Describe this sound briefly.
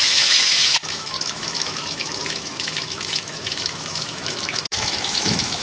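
Pork belly deep-frying in hot oil in a wok: a steady sizzle with fine crackling, as the skin blisters into crispy pork.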